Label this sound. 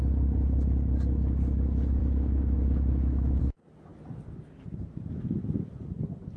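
motor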